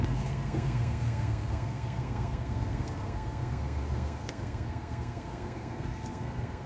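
Steady low background hum with faint steady tones above it, broken by a few faint clicks of handling.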